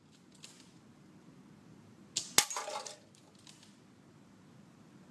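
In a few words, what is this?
airsoft rifle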